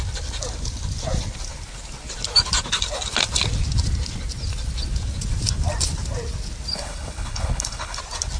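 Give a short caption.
Podenco canario hounds panting and sniffing as they work their noses into a rock pile, with faint scuffs and clicks over a low rumble that swells and fades.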